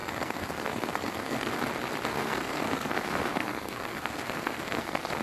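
Steady rain falling, a dense run of drops striking an umbrella held over the phone.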